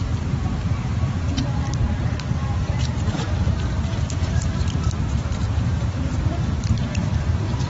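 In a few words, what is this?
hornet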